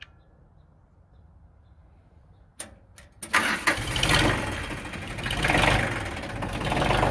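Ford 1520 tractor's three-cylinder diesel engine being started with the key: a few clicks about three seconds in, then it catches and keeps running, its level swelling and dipping before holding steady.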